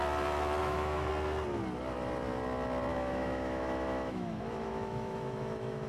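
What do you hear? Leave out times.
Yamaha MT-25's 250 cc parallel-twin engine pulling steadily under acceleration, its pitch climbing slowly.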